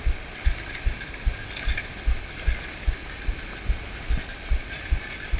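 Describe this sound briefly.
City street traffic noise.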